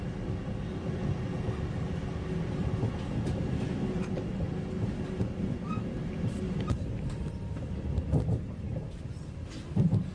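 Passenger train running on the track, heard from inside the carriage: a steady low rumble with a faint hum. A few sharp knocks come in the second half, the loudest about ten seconds in.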